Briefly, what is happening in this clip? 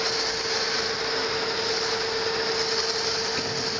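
Steady drone of heavy machinery in a ship's cargo hold: a wheel loader working loose cement and a vertical screw unloader, giving a constant hum at one unchanging pitch over an even hiss.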